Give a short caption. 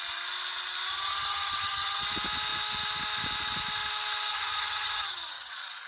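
Aftermarket 370-size brushed electric motor of an RC speedboat spinning its propeller in open air at full throttle.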